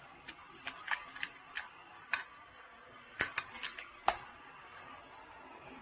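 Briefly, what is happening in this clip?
A metal fork clinking and tapping against stainless steel pans: a scattered run of about a dozen sharp clicks.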